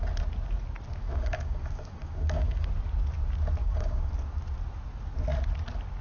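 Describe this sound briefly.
A squirrel rummaging and eating in a tray of mixed bird seed close to the microphone, with scattered sharp clicks and seed rattling over a steady low rumble.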